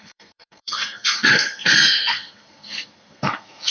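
A man coughing twice in quick succession about one and a half seconds in, with faint rustling around it.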